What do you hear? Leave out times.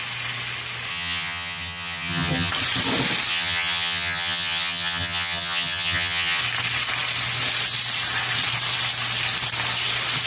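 Chopped onions sizzling in hot oil in a non-stick frying pan, just added and being stirred with a silicone spatula.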